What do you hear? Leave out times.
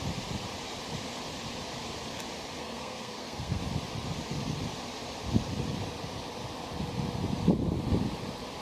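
A honeybee swarm flying overhead.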